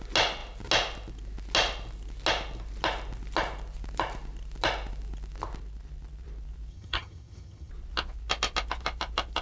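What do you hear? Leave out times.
A ceramic-bladed kitchen knife slicing peeled bananas into small pieces, each cut ending in a tap on a bamboo cutting board.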